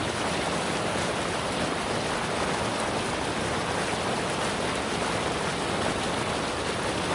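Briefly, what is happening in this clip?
River water rushing steadily over rocks, an even hiss of running water with no break.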